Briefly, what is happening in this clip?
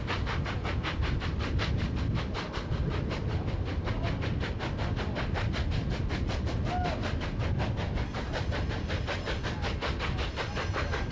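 Southern Pacific 4449's steam whistle blowing a chord of several tones in four blasts, long, long, short, long: the grade-crossing signal. After it comes the fast, even rhythmic beat of the moving train, with wind noise.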